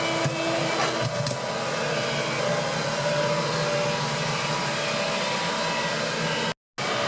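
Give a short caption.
Hitachi compact tracked excavator's diesel engine running steadily while the arm and bucket are worked, with a few light knocks.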